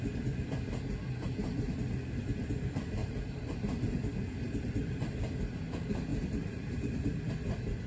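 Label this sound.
passenger train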